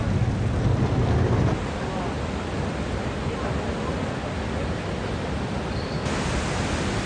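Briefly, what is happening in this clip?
Steady rush of the flooded Godavari river, turbulent floodwater surging past submerged riverside temples.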